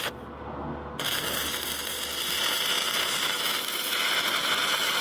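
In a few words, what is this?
welding arc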